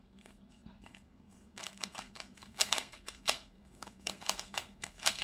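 A stickerless 3x3 Rubik's cube being turned by hand: an irregular run of quick plastic clicks and clacks as its layers are twisted, starting about one and a half seconds in.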